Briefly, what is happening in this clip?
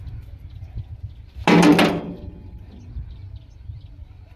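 Knife peeling the dry papery skin off an onion: a few short crackling tears.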